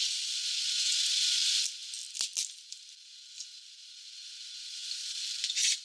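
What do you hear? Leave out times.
Spicy crayfish tails peeled by hand.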